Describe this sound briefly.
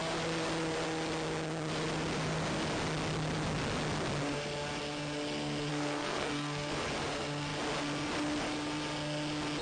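RC model plane's motor and propeller running under load, heard from an onboard camera under the wing with heavy wind rush over the microphone.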